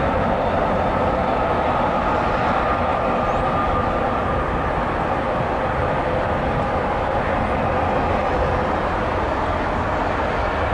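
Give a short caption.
Jet aircraft engines running: a steady rush of engine noise with faint whining tones that slowly slide in pitch.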